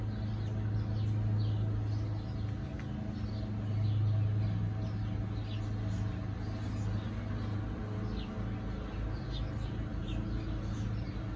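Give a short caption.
Steady low machine hum.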